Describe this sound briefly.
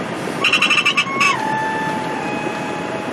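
Semi truck's diesel engine idling in the cab while stopped at a light, a steady rumble.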